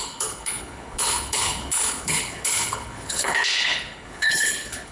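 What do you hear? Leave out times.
Hammer striking a steel drift set against a wheel bearing in a motorcycle wheel hub, knocking the bearing out. Sharp metallic blows come in runs of several quick strikes with short pauses between them.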